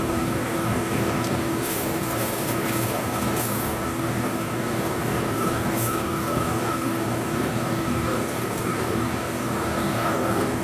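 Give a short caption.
A steady machine hum holding a constant low tone and a higher one.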